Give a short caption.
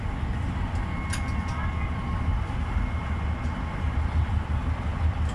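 GEC-Alsthom TFS tram running along its track, heard from inside the driver's cab: a steady low rumble with a few faint clicks.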